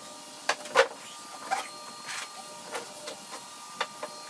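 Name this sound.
drill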